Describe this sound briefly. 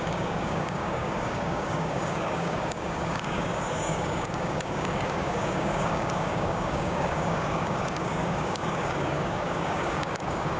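Jet airliner engines running at low power on the apron, heard as a steady drone with a hiss over it and no rise or fall.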